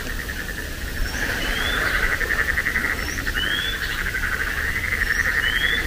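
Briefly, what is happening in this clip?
A steady evening chorus of frogs.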